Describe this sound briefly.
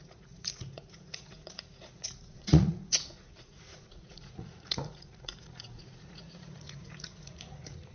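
A person chewing and biting into bread pakora, the gram-flour-battered fried bread, dipped in sauce. Short crisp clicks come irregularly throughout.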